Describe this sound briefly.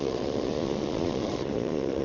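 Fast-flowing river water rushing steadily over shallow rapids, an even hiss with no breaks.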